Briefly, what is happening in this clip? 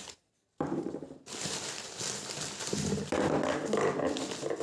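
Crumpled paper packing rustling and crinkling as clay cups are unwrapped from a cardboard box.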